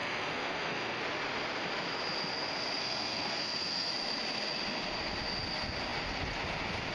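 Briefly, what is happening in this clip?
Freight train of container and tank-container wagons rolling past: a steady rush and rumble of wheels on rails.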